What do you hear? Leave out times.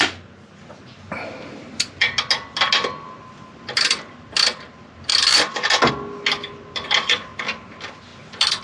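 Irregular metallic clanks and clinks of stainless exhaust pipes, clamps and hand tools being handled and fitted. Some knocks leave a brief ringing tone.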